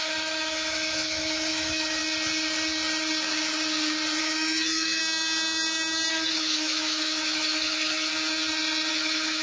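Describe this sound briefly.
Homemade mini CNC machine running: a steady motor whine over a hiss.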